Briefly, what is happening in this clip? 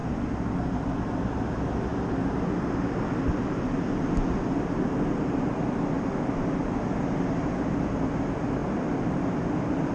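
Steady rumbling noise of a ferry's machinery and ventilation heard on the open deck, with wind buffeting the microphone.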